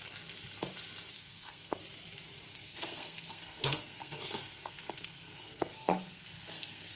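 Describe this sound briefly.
Boiled potatoes frying in hot oil in a pan, sizzling steadily while they are stirred.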